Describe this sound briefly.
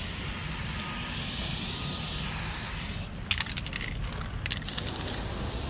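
Aerosol spray-paint can hissing in long continuous passes against a concrete wall.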